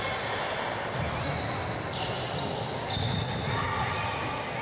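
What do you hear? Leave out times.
A basketball bouncing on a hardwood gym floor during play, with players' and onlookers' voices calling out and echoing around the large gym.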